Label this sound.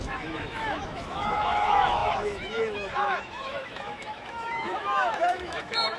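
voices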